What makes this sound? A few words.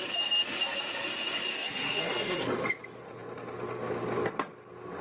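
bandsaw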